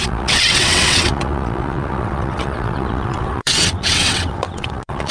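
DeWalt cordless drill/driver running in several short bursts, backing out the terminal screws on the side of an old GFCI receptacle, with a few sharp clicks between the bursts.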